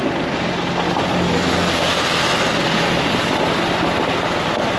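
Mitsubishi Nativa diesel SUV driving on a dirt road: a steady engine drone with road and tyre noise.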